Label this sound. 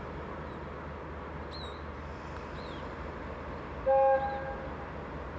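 train horn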